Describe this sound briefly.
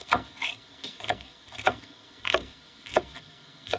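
Chef's knife chopping red peppers on a thick wooden log-slice board.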